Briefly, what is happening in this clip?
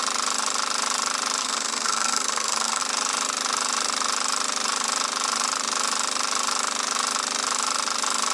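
A film projector running: a steady, loud mechanical rattle and hum with no change throughout.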